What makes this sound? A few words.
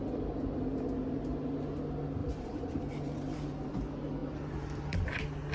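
hum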